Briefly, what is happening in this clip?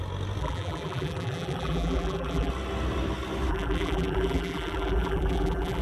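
Kubota M6040 tractor's four-cylinder diesel engine running under plowing load in mud.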